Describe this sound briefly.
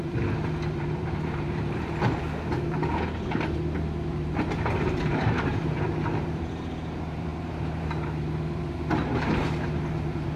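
Cat mini hydraulic excavator's diesel engine running steadily under load while its steel bucket digs into river rocks and gravel.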